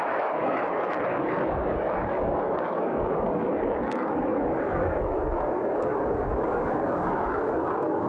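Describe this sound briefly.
Dense, steady buzzing of honey bees in the air around an opened hive.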